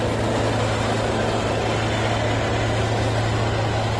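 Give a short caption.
Diesel tractor engines running hard and steady under full load during a tractor tug-of-war, a green John Deere and a blue tractor pulling against each other: a constant low drone that holds one pitch throughout.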